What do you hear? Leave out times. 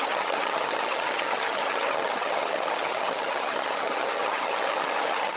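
Water pouring over a small mossy ledge and splashing into churning white water below.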